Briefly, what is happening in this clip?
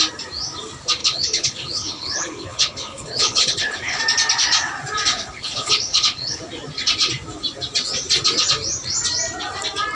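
Birds calling, chickens among them: many short, quick chirps all through, with a few longer calls.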